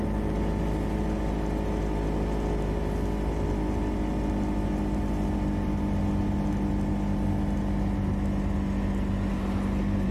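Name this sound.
car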